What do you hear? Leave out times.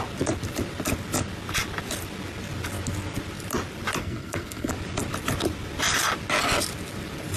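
Glossy slime being pressed and squished by fingers: irregular sharp sticky clicks and pops, with a couple of short crackly stretches.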